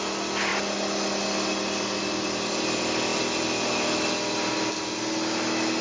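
CNC line boring machine running: a steady hum from its spindle drive over the hiss of coolant spraying onto the boring bar as it cuts a bore in a steel lug.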